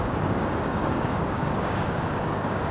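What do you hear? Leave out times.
Small motorcycle being ridden at steady speed, its engine and road and wind noise blending into a continuous rush on the rider's camera microphone.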